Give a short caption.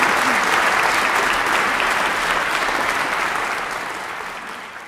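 Concert audience applauding.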